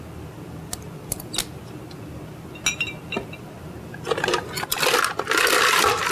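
A few light clicks of barware being handled, then from about four seconds in, ice being scooped from a bar ice bin: a loud, dense clattering rattle of ice cubes.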